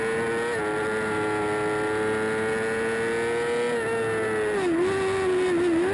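2008 Yamaha R6's inline-four engine racing at high revs. About half a second in it is shifted up into fourth and the pitch drops. The revs then climb slowly, and near the end the pitch dips twice as it is shifted down to third.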